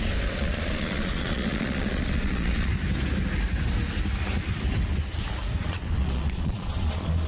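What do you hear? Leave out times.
Wind buffeting a handheld phone's microphone while walking, a steady low rumble.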